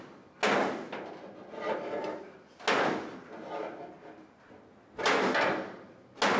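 Hammer blows on the steel body of a 1936 Terraplane coupe: five hard, unevenly spaced strikes with lighter taps between, each ringing briefly like struck sheet metal.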